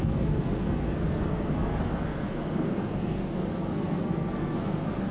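Car engine and road noise from a slowly moving car, easing off and quieting as the car slows to a stop.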